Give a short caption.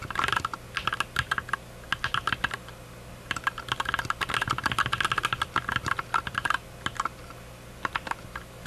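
Skyloong GK61 Pro mechanical keyboard with PBT keycaps being typed on at a typing-test pace of about 62 words a minute: a rapid patter of key clacks in runs, with short pauses between phrases.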